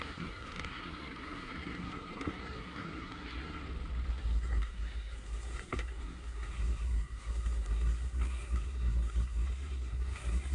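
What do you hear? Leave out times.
Wind and trail vibration on the microphone of a camera riding a mountain bike up a dirt trail.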